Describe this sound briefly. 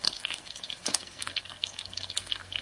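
Thick tomato spaghetti sauce simmering in a pan: faint, irregular pops and crackles of bubbles bursting.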